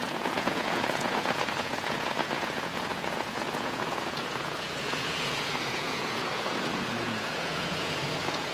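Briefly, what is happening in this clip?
Heavy rain falling steadily on an umbrella overhead and on the wet pavement and road.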